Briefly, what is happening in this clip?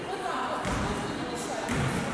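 Basketball being dribbled and bounced on a gym court, with players calling out and the echo of a large sports hall.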